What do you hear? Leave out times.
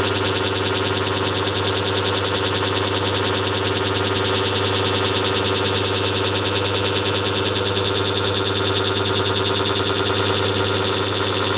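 Steady electrical hum with a high hiss and several fixed tones.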